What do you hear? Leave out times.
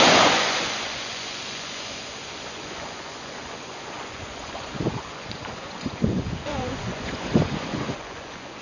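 Small waves breaking on a sandy beach.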